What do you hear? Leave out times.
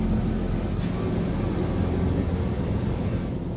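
Automatic car wash water jets spraying against the sides of a cargo van, heard from inside the empty cargo hold as a steady hiss over a low hum.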